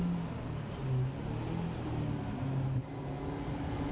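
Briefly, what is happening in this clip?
BMW Compact race car's engine at racing revs, heard from inside the stripped cabin.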